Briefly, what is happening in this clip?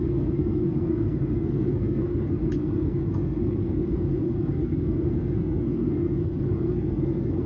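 Steady cabin drone of a Boeing 737-800 climbing out, heard from a window seat over the wing: the hum of its CFM56-7B engines blended with airflow noise.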